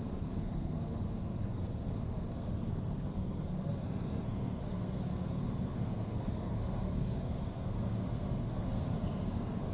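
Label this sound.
road noise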